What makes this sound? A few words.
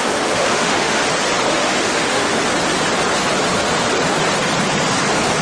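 wind and water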